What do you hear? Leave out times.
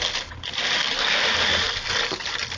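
Puffed rice (murmura) poured from a plastic bag into a kadhai of hot jaggery-sugar syrup: a rustling, crunchy pour that comes in two surges.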